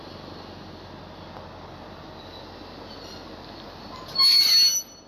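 DB class 218 diesel locomotive rumbling as it rolls slowly along the platform. Near the end comes a loud, high-pitched metallic squeal, about half a second long, as it brakes.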